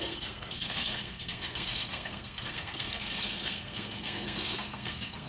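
Shop background sound: a low steady hum under a scatter of small clicks and rustles.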